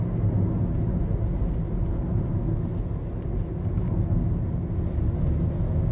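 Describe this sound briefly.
Maruti Suzuki Baleno being driven, heard from inside the cabin: a steady low rumble of engine and road noise.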